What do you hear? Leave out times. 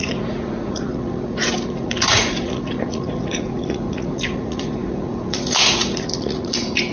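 Close-miked eating: crab-leg shells snapping as they are broken open by hand, with soft chewing between. A few single sharp cracks come first.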